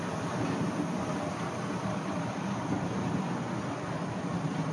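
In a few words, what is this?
railbus engine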